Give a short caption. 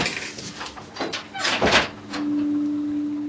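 Paper rustling and small knocks as loose stamps and a stamp album are handled on a desk.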